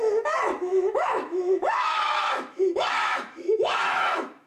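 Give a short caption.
A woman's loud, wordless vocal cries.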